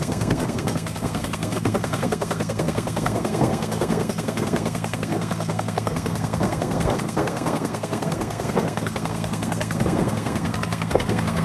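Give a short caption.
Helicopter running, a fast, steady rotor chop over a low drone.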